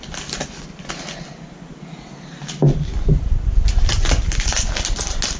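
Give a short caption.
Scissors snipping and a crinkly plastic candy wrapper crackling and rustling as a chocolate bar's clear packaging is cut and pulled open, in quick irregular clicks.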